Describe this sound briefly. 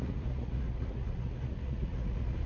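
A vehicle driving at steady speed: a low, even engine drone with road and wind noise.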